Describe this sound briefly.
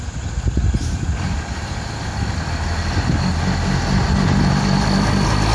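Vehicle engines running and passing on the road, a van, tuk-tuks and a motorcycle among them.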